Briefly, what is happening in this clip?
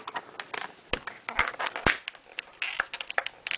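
Plastic action-figure parts and clear plastic packaging being handled.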